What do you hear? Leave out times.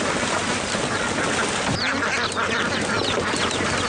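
A large flock of laying ducks quacking continuously as they leap from a boat into a canal, with steady splashing and wing-flapping in the water.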